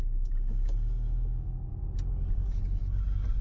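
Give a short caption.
Steady low rumble of a car's engine and tyres heard from inside the cabin while driving, with a few faint ticks.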